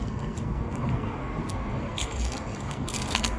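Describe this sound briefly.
A cat eating wet food off a plastic plate, with small scattered clicks of chewing and lip-smacking, over a steady low outdoor rumble.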